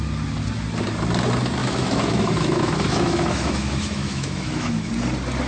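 Daihatsu Terios Kid's small three-cylinder engine pulling the SUV at low speed over a muddy off-road trial section, getting louder from about a second in as it works up the slope.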